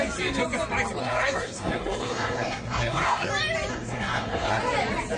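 Indistinct chatter of several people talking in a crowded passenger car, with no clear words standing out, over a steady low rumble.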